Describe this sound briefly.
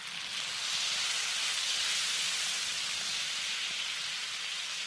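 Chopped onions frying and sizzling in a wide steel pan over a campfire, stirred with a wooden spatula.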